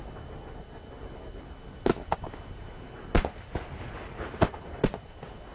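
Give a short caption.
Aerial firework shells bursting: about nine sharp bangs at uneven intervals.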